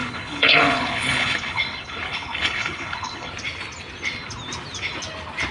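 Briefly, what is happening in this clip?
Small birds chirping over a rustle of leaves and vines being pushed through.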